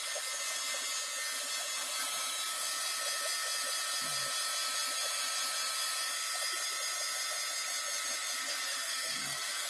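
Handheld heat gun running steadily, blowing hot air: an even rushing hiss with a faint high whine.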